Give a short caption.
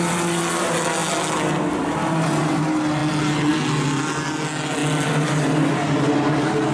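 Several compact tuner-class race cars running in a pack on a dirt oval, their engines revving up and down together as they lap.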